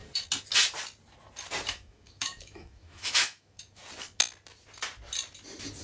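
Irregular sharp metallic clicks and clinks of a wrench and socket on the cylinder head bolts of a Peugeot 206 engine, as the bolts are tightened by angle.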